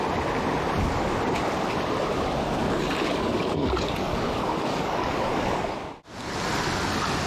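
Steady rushing of a shallow river running over rocks, with a brief splash about three and a half seconds in as a hand goes into the water. The sound drops out for a moment about five and a half seconds in.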